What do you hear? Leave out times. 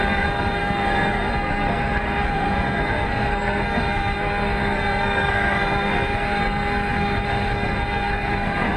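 HobbyKing Bixler RC plane's electric motor and propeller whining steadily over wind rushing across the nose-mounted camera's microphone.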